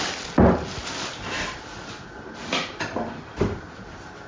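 Kitchen utensils and containers being handled and set down: one sharp knock about half a second in, then three lighter knocks over the next few seconds.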